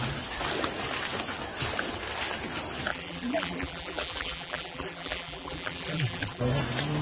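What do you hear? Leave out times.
A steady, unbroken high-pitched insect chorus, with scattered light footsteps on leaf litter and undergrowth as several people walk along a forest path.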